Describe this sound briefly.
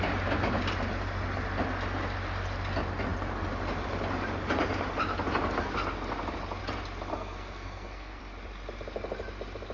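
Mercedes-Benz Actros 1843 semi-truck with a tipper trailer driving past on a dirt road.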